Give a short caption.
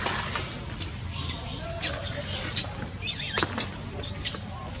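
Many short, high squeaks and chirps from animals.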